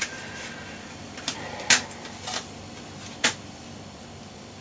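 A handful of sharp plastic clicks as a CD jewel case is opened and the disc taken out, the loudest about two seconds in. Under them is the steady low hum of the running Compaq Deskpro 6400 desktop computer.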